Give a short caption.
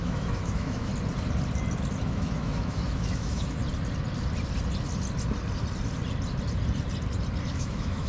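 Steady road-traffic noise, a continuous low rumble with hiss above it.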